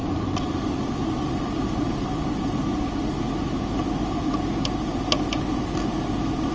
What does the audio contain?
extractor fan
A recording of my bathroom ventilation fan shutters clicking in the breeze. The fan is not on so you can hear birds in the distance, and the wind in the tube-shaped fan chamber. When the wind blows it catches the plastic shutters and they rattle and click. Recorded very close to the fan with two dynamic microphones, there is virtually no bathroom ambience detectable.
I'd be intrerested to know what this could be used for!
birds, shutter, ventilator, wind